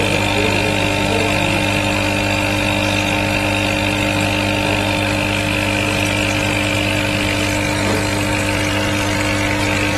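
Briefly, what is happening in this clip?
Aquarium pump running with a faint, steady hum made of several fixed tones, with water moving in the tank.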